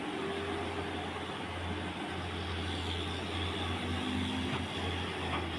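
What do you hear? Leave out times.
Diesel engines of loaded Hino trucks labouring uphill under heavy load, a steady low rumble with the noise of passing traffic.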